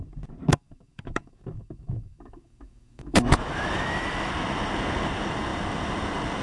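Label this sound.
vacuum cleaner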